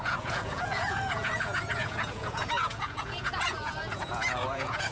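Many caged poultry, chickens and turkeys among them, calling over one another in a dense, unbroken chorus of short overlapping calls, with a steady low hum underneath.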